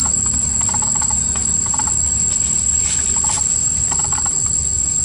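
Steady, high-pitched drone of insects, with short clusters of faint chirps about once a second.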